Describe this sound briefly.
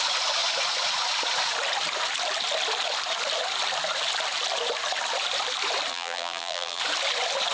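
Water running steadily from a bamboo pipe and splashing into a full metal basin.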